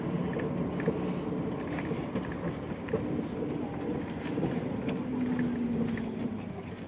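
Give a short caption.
Bus engine and road noise heard from inside the moving bus: a steady low drone whose note drifts slightly up and down.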